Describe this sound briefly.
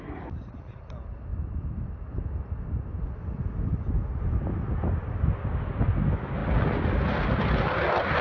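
Fighter jet engine noise.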